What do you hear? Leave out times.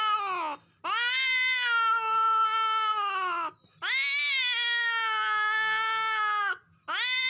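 Female domestic cat in heat caterwauling while being mated.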